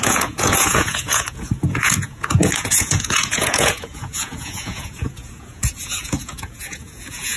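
Thin plastic packaging sleeve around a sticker kit being pulled and torn open, crinkling in short scattered bursts for about four seconds before it goes quiet.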